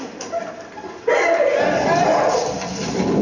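Voices from a film's soundtrack played back in a large hall. About one and a half seconds in, the sound jumps abruptly louder and denser as the film cuts to a new scene.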